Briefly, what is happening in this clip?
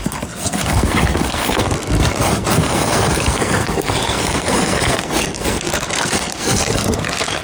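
Packaging being handled: a clear plastic polybag crinkling and rustling, with a cardboard shipping box being lifted and opened, as a wrapped backpack is taken out. The crackle is continuous.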